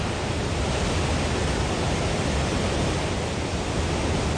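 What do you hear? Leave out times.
The Rhine Falls: a great volume of river water pouring over the rocky falls, a loud, steady rush of noise.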